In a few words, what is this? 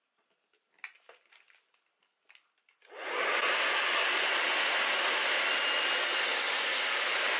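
hair dryer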